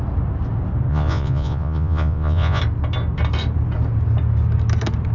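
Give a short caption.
Heavy tow truck's engine idling with a steady low rumble, under repeated sharp metallic clinks and jingles as chains, hooks and a tow light bar are handled and stowed on the wrecker.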